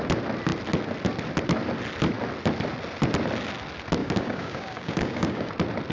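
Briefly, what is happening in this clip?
Aerial fireworks bursting overhead in a dense barrage.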